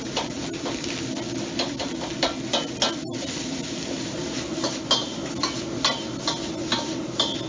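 Metal ladle and wok spatula scraping and clinking against a steel wok as fried rice is stir-fried and tossed, over the steady roar of the gas wok burner. The sharp clinks come about twice a second from about one and a half seconds in, some of them ringing.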